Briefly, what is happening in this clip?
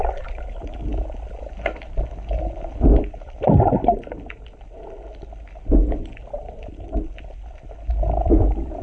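Muffled underwater sound through a submerged camera.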